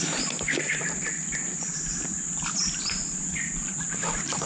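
Steady high-pitched insect drone, with short bird chirps now and then and a few faint clicks.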